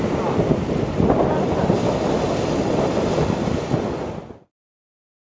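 Wind buffeting the microphone over the wash of a choppy sea. It fades out quickly to silence about four and a half seconds in.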